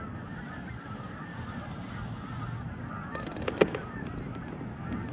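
A flock of geese honking, many calls overlapping throughout, with one sharp click about three and a half seconds in.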